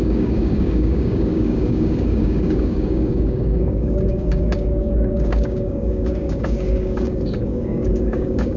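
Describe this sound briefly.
Airbus A320-family airliner cabin noise while taxiing: a steady low drone and rumble from the jet engines and rolling wheels, with light knocks as the tyres cross the concrete slab joints.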